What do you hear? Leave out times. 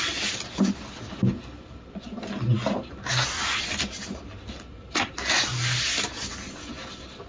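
Pages of an album photobook being turned by hand.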